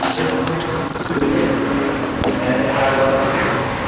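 A quick run of light, sharp clicks about a second in and one louder sharp click about halfway through, from tools being handled, over faint steady held tones.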